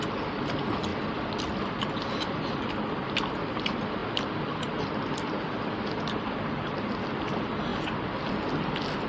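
Eating rice and curry by hand close to a lapel microphone: chewing, and fingers mixing rice on the plate, heard as scattered small wet clicks over a steady background hiss.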